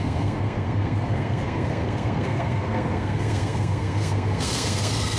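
Cummins ISL9 diesel engine of a 2011 NABI 416.15 transit bus running with a steady low drone, heard from inside the bus. About four seconds in, a short hiss of released air sounds for about a second.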